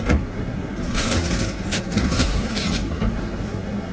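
Rustling of baking paper and a few sharp clicks and knocks as a tray of potatoes is handled and put into an oven, over a low steady hum.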